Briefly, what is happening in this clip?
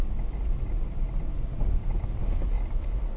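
Steady low road and engine rumble inside a moving car, picked up by a dashcam microphone.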